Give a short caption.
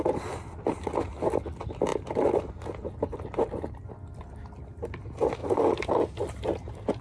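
Two puppies eating dry kibble mixed with vegetables from a plastic bowl, crunching and chewing in irregular bursts with quieter gaps between.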